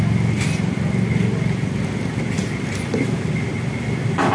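Light metallic clicks of a valve guide and bolt being handled and set against a motorcycle cylinder head, with one sharper metal click near the end, over a steady low mechanical hum.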